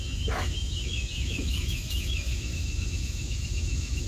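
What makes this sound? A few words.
insect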